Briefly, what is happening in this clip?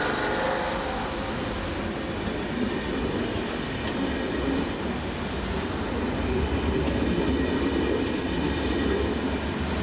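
ÖBB Railjet passenger coaches rolling slowly past on departure: a steady rumble of wheels on rail, with a high wheel squeal coming and going and a few sharp clacks over rail joints.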